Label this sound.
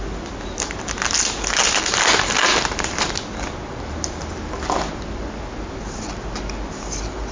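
booster pack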